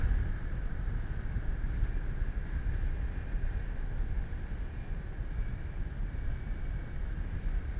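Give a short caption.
A vehicle running steadily on the move, with wind rumbling on the microphone and a steady whine.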